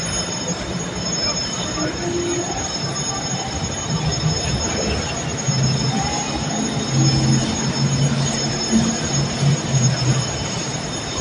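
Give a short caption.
Boat engines running low as motor yachts and a small workboat pass on the river.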